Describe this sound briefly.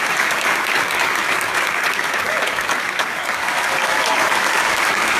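Large theatre audience applauding, a steady dense clapping that holds its level throughout.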